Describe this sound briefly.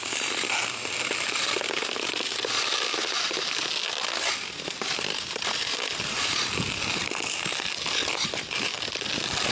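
Hockey skate blades cutting and scraping across the ice close to the microphone: a continuous crackling scrape dotted with many sharp clicks as the blades bite and glide, stride after stride.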